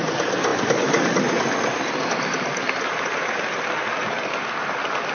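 Gauge 1 model steam locomotive, a North Eastern R1 4-4-0, running past close with its train of coaches: a steady rushing clatter of wheels on the rails. It is loudest about a second in as the locomotive goes by, then slowly fades as the coaches roll past.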